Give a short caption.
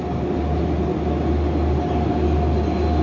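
Electric locomotive running along the track, a steady low hum with a thin higher whine that grows louder.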